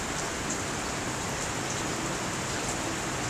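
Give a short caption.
Steady faint hiss of background noise under a pause in the narration, with a few faint ticks.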